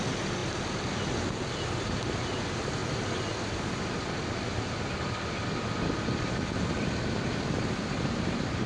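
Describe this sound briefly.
Caterpillar 535D skidder's diesel engine idling steadily.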